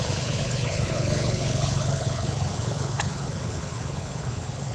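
A motor vehicle engine running steadily as a low rumble that slowly gets quieter, with one short sharp click about three seconds in.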